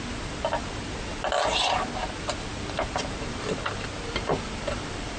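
Small metal parts clicking and tapping as a bolt and components around the clutch of a Kawasaki ZZR1400 are fitted by hand: scattered light clicks, with a brief louder clatter about one and a half seconds in.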